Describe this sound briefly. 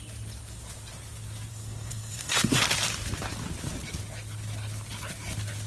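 German Shepherd puppies playing on grass.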